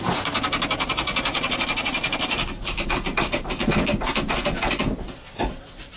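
Bottle hydraulic jack being pumped by its lever: a fast, even run of clicks and rasps from the pump, then slower, uneven clicks with a louder knock about three and a half seconds in and a sharp click near the end.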